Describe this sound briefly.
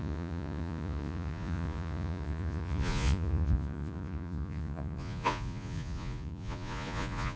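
Close handling noise at a phone's microphone: scattered rustles, crinkles and clicks.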